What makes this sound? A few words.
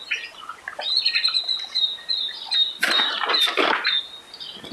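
bird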